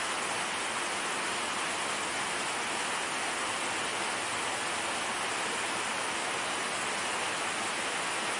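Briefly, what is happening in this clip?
Rushing water, a steady even rush of a waterfall or fast stream.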